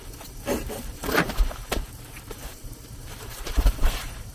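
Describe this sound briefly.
Pencil scratching on paper in short strokes while tracing around a small round cap, with light taps and a few soft thumps as the ruler and cap are handled on the desk.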